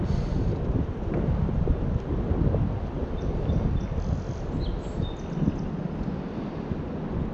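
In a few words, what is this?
wind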